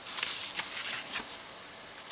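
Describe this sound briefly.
Pages of an old paperback book being turned by hand: dry paper rustling.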